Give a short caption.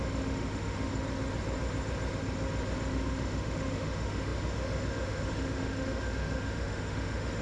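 Amtrak GE Genesis diesel locomotive running with a steady hum made of several constant tones.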